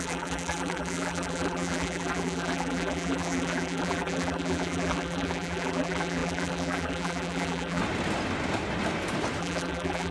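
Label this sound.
steam train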